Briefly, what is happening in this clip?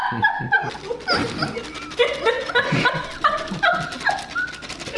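Two women laughing hard together in high, breathless, yelping bursts.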